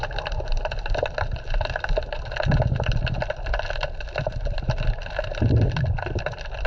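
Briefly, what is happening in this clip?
Underwater sound picked up by an action camera in its waterproof housing.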